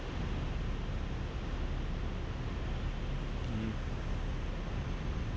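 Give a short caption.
Wind buffeting an action camera's microphone while riding a bicycle, a steady low rush with road traffic underneath.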